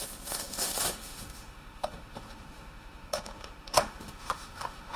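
Cardboard hobby box of trading cards being opened by hand: a crinkling, tearing rustle of its wrapping and flaps, then a few sharp clicks and snaps of cardboard, the loudest about four seconds in.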